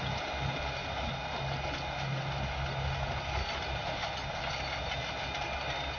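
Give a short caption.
Kubota M108S tractor's four-cylinder turbo diesel engine running steadily under load as it pulls a Türkay rotary power harrow through ploughed soil, the harrow's tines churning the ground. It grows a little fainter as the tractor moves away.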